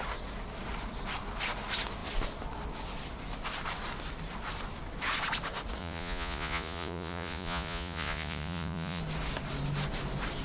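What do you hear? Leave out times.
Cloth rustling and rubbing as a necktie is pulled through and knotted against a shirt collar, in irregular swishes.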